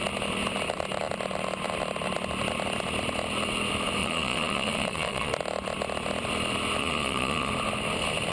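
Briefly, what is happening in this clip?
Quarter midget race car's small single-cylinder engine running at racing speed, heard onboard: a steady, loud drone whose pitch rises and dips slightly through the turns, with other quarter midgets' engines running close by.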